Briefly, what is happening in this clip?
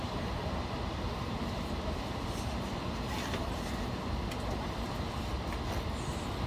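Running noise inside a CRH6A electric multiple unit carriage: a steady low hum over a broad rumble.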